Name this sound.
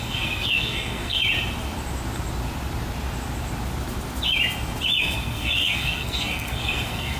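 bird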